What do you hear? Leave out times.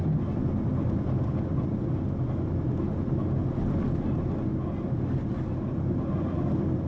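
Sound from a Mitsubishi Fuso PA-MK25FJ (Aero Midi) mid-size route bus on the move: a steady diesel engine drone with road noise.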